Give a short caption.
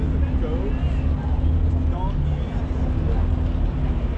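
A steady low engine hum, like an engine idling close by.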